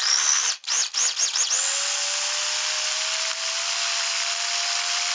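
Small electric food processor pulsed in several short bursts, then run continuously with its motor tone slowly rising in pitch, chopping avocado, yogurt and cilantro into a creamy sauce.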